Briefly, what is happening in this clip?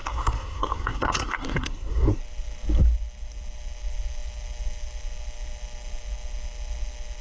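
Muffled low rumble of seawater around a submerged action camera, with a faint steady hum.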